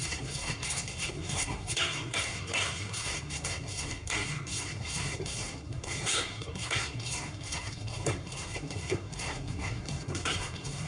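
A metal fork stirring thickening cornflour glue in a pot, clinking and scraping against the pot's sides and bottom in quick, irregular strokes, over a steady low hum.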